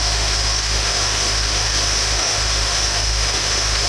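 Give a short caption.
Alfa Romeo 166's 3.0 V6 Busso engine starting for the first time after a rebuild.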